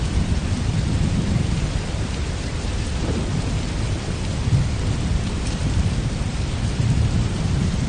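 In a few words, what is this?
thunderstorm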